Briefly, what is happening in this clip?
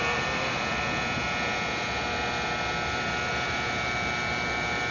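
ITX-Saemaeul electric multiple-unit train pulling out and moving away: a steady running noise with a high, even whine.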